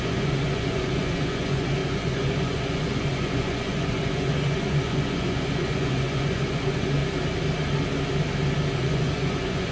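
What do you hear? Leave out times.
Tower air fryer oven running mid-cook at 200 °C: its convection fan gives a steady, even hum with a low drone.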